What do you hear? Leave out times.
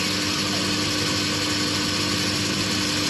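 Boxford BUD lathe running.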